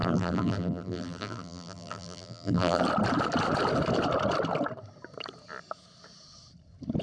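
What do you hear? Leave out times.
Scuba divers' regulators venting exhaled air, heard underwater.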